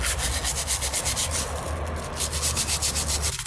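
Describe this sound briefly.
Wet scrubbing of toy pistol parts in soapy foam, with a bristle paintbrush and with fingers rubbing the frame and grip panel. It makes a close, continuous, fast scratchy rubbing sound.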